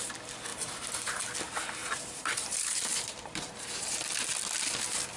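Clear plastic protective sheet crinkling as a hand lifts and pulls it back from a drawing, the crackling coming in spells and growing louder from about three and a half seconds in.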